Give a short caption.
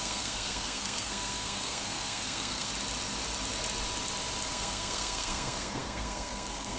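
Pork steaks sizzling between the hot plates of a closed Tefal OptiGrill Plus contact grill: a steady, even hiss with a few faint ticks.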